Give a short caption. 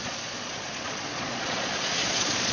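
Boots shuffling and crunching down loose shale scree, with sharp clicks of trekking-pole tips striking the rock now and then.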